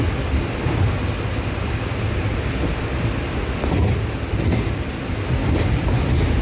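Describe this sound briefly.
A train running on the rails.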